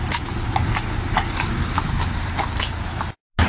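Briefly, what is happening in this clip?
Hooves of two horses walking on a concrete footpath, an irregular clip-clop, over the steady noise of road traffic.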